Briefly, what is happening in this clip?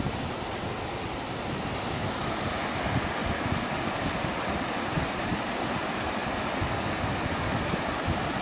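White-water creek rushing over rocks in a steady, even rush of water.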